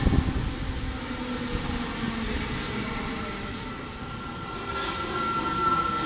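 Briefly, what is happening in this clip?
NS SGMm Sprinter electric multiple unit arriving at a platform and passing close by.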